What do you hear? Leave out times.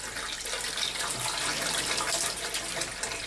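Water pouring steadily from a plastic bucket into a front-loading washing machine's detergent drawer and running down into the drum.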